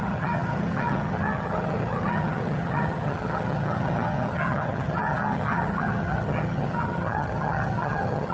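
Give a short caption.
Dogs barking and yipping over and over, in irregular bouts.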